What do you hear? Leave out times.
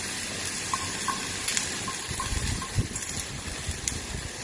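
Brown rice frying and sizzling in hot olive oil in a stainless steel saucepan while it is stirred with a wooden spatula.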